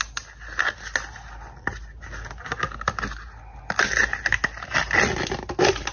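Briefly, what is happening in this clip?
Small toy packet being torn open and crinkled by hand, in two crackly spells with scattered light clicks and rustles of handling between them.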